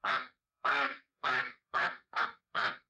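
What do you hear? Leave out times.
A run of farm-animal calls.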